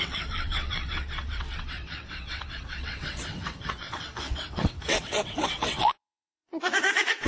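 A rapid run of short snickering laughs over a low steady hum, cutting off suddenly about six seconds in.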